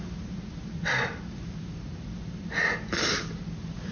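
A man's short, sharp breaths close to the microphone: one about a second in and two in quick succession near three seconds, over a faint steady low hum.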